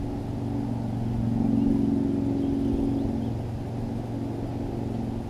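A steady low motor hum that swells about one and a half seconds in and then eases off.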